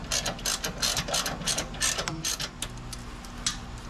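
Ratchet wrench clicking in quick, irregular runs of several clicks a second as the bolt of a cable clamp on the frame is tightened; the clicking stops shortly before the end.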